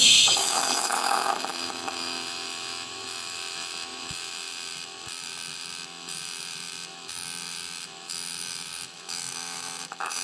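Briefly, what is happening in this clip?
TIG welding arc on aluminum, a harsh high-pitched buzz.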